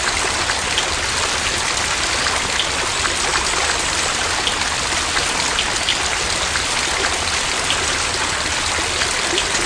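Water trickling and splashing into a garden koi pond, a steady rush of moving water with faint, irregular droplet plinks.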